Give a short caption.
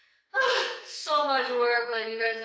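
A woman's voice with no clear words.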